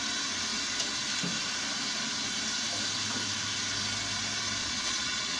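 Hot oil sizzling steadily in a large aluminium wok as pieces of flour-coated fried chicken deep-fry, being re-fried to make leftover chicken crisp again.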